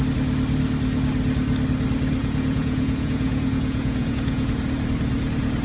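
A car engine idling steadily, heard from inside the cabin, as a low even hum with no revving.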